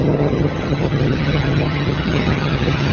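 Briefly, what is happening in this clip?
Twin-engine jet airliner's engines running as it lands in strong wind, mixed with heavy wind rumble on the microphone and a faint steady high whine.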